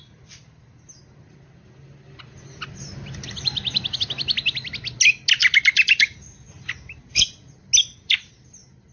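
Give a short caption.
A caged kecial kombo songbird singing hard.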